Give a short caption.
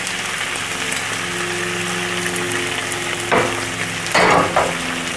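Chicken in a thick chili sauce sizzling in a nonstick frying pan.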